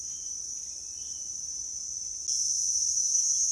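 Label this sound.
insects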